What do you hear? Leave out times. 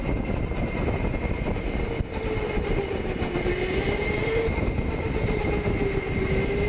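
Electric go-kart driven hard around a track, heard up close at the fender.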